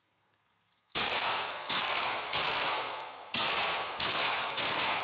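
Glock 23 .40 S&W pistol firing a string of about seven shots at a steady pace, roughly one every half second to second, starting about a second in.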